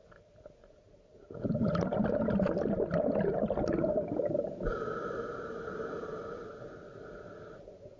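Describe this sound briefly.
Scuba regulator breathing heard underwater.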